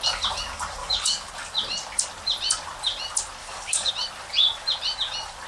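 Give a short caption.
Small birds chirping rapidly and continuously, a steady run of short, high chips. Under them is a faint background rush that swells briefly a few times.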